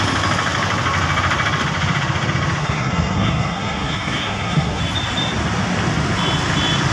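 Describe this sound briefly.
Busy two-wheeler road traffic: motor scooter and motorcycle engines running under steady road and wind noise.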